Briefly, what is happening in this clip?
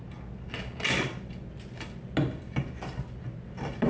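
Painted wooden window molding being pried off the frame: a few sharp cracks and creaks of wood.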